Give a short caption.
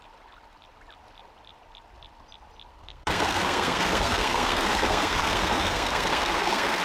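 A faint background with a run of quick high ticks.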